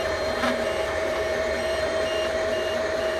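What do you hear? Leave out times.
FDM 3D printer running a print.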